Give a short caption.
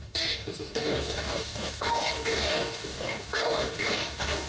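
A utensil scraping and clinking against a frying pan in irregular strokes as garlic and shallots are stir-fried in oil until browned, with a sizzle underneath.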